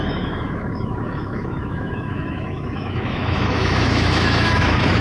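Wind rumble on the microphone with the faint, steady whine of a small foam RC plane's twin coreless motors and propellers as it flies. The rumble grows louder over the last couple of seconds.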